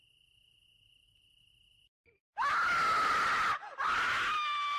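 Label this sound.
scream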